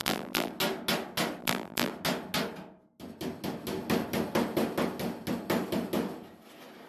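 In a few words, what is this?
hammer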